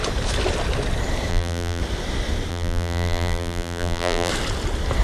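Wind buffeting the camera microphone, a loud uneven low rumble, with a few short crackles near the start and again after about four seconds.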